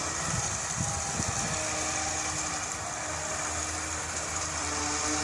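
Radio-controlled speedboat's motor running as the boat circles on a pond: a steady, distant hum with a faint even tone, together with the hiss of its hull on the water.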